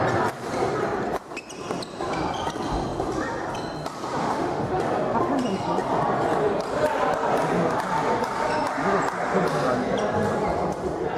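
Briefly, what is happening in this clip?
Badminton play in a large hall: repeated racket hits on shuttlecocks and occasional shoe squeaks on the court floor, over continuous chatter of many voices.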